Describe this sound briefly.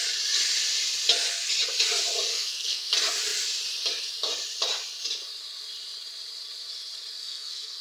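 Shallots, garlic and tomato pieces frying in hot oil in a metal wok.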